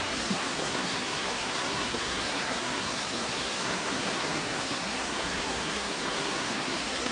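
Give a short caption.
Steady rushing forest ambience with no distinct events.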